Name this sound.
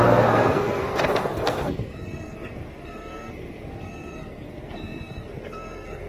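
tow truck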